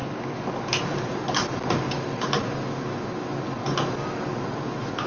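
About half a dozen faint, irregular clicks of a computer mouse and keyboard over a faint steady hum.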